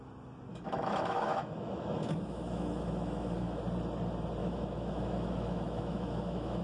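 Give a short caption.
1991 Fedders 18,000 BTU air conditioner starting up after a year unused.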